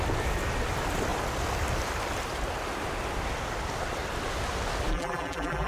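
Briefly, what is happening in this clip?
Shallow sea water at the shoreline: small waves washing in and splashing around a baby sitting and paddling in it, a steady rushing, splashing water noise.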